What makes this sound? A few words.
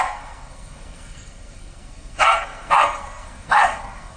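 dog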